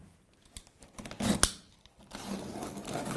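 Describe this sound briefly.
A utility knife slitting the clear packing tape along the edge of a cardboard box, with rustling of tape and cardboard and a few sharp knocks.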